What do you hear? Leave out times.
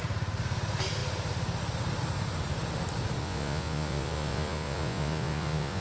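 A steady low rumble of a motor vehicle engine running, unbroken and even in level.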